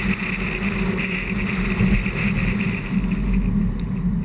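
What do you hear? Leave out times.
A car driving at highway speed: a steady low engine and road rumble with a hiss of wind and tyres.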